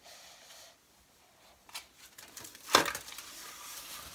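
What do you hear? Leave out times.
Scattered knocks, clicks and thumps of objects being handled and set down.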